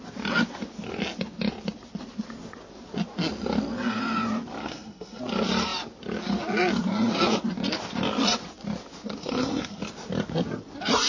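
Pig-like grunting and squealing in irregular bouts, loudest near the end.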